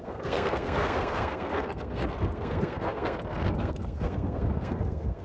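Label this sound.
wind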